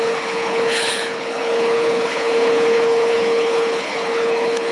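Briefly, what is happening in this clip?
Vacuum cleaner running steadily: a constant motor whine over a rushing hiss.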